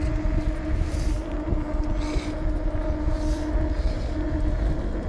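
Electric bike motor of a 3000 W 48 V e-bike running at a steady cruising speed, giving a steady whine, over a heavy low rumble of tyres and air rushing past the mic.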